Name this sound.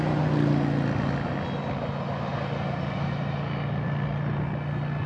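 freight train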